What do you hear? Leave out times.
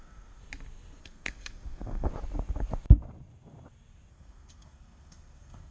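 Plastic and metal clicks and rattles of a cheap telescoping selfie stick being handled and fiddled with after a part has come off.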